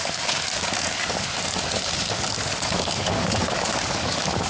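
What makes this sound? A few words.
fire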